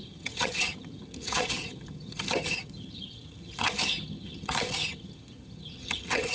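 Chef's knife dicing red onion on a wooden cutting board: a series of about eight sharp, unevenly spaced chops as the blade strikes the board.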